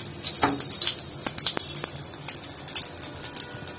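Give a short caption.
Urad dal adai batter frying in oil on an iron tawa, with a slotted metal spatula knocking and scraping on the griddle.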